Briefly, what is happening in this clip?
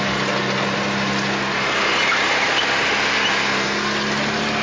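Side-by-side UTV's engine running while driving, its pitch rising and falling several times as the throttle changes.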